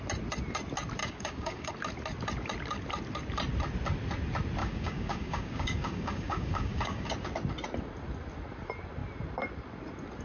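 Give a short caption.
Metal wire whisk beating eggs and flour in an enamel bowl.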